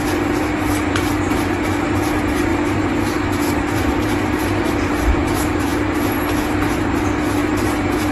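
Tarot cards being shuffled and handled, a soft rustling and rubbing over a steady low hum, with one low thump about five seconds in.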